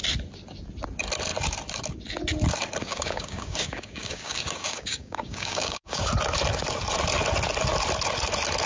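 Hard plastic wheels of a toy dump truck rolling over a dry dirt track and dead grass, crunching and crackling unevenly. The sound drops out for an instant about five and a half seconds in, then goes on as a steadier rustle.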